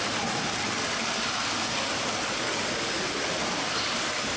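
OO gauge model Pendolino train running along its track, a steady rolling noise of motor and wheels on rail mixed with the constant background noise of a large hall.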